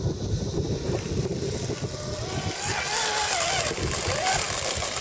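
Engine of a radio-controlled quarter-scale hydroplane running at speed, its pitch wavering up and down as it races across the water, over a low wind rumble on the microphone.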